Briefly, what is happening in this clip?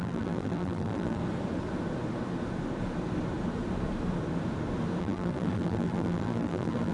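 Steady in-cabin drone of a Subaru Impreza Sport 1.6i-L under way, its FB16 flat-four engine and CVT running under the road noise.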